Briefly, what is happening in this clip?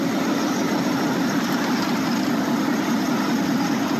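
Ride-on miniature electric locomotive running along the track: the steady hum of its drive motor and gearing, with wheels on the rails.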